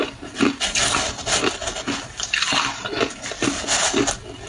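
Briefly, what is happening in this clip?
A person chewing mouthfuls of crunchy freezer frost: a dense, continuous run of crunches and crackles, with a few louder bursts.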